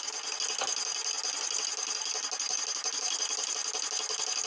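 Wicked Edge 600-grit diamond sharpening stones rasping along a steel knife edge in quick alternating strokes: a steady, high-pitched scratchy rasp.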